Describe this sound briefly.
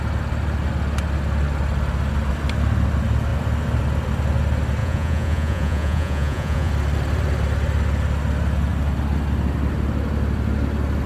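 The BMW M3's 3.0-litre twin-turbocharged inline-six idling steadily, a low, even drone.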